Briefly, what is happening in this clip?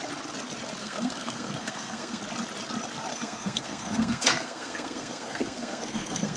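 Small mountain stream splashing steadily down a rocky cascade, with a few sharp clicks and knocks.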